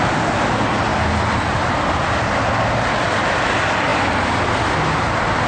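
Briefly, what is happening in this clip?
Motor vehicles running with traffic noise: a steady low engine note under a constant haze of road noise.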